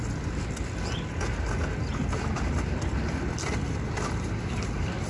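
Shopping cart being pushed over car-park pavement: a steady rumble of its wheels rolling, with scattered clicks and rattles.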